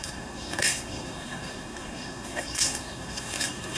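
Hand pruning secateurs snipping through cycad roots: two sharp snips, about a second in and near three seconds, with a couple of fainter clicks of the blades.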